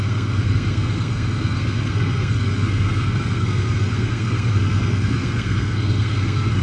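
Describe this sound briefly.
Diesel-electric locomotives of a loaded iron-ore train, a pair of GE AC44i units leading, approaching with a steady low engine drone that grows gradually louder as they near.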